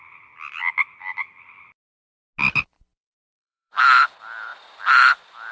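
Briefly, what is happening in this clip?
Frog calling.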